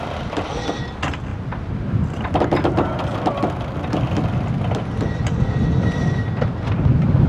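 Sailboat under sail: irregular clicks and knocks from the rigging and deck hardware over a steady rush of wind and water, with a couple of brief high creaks.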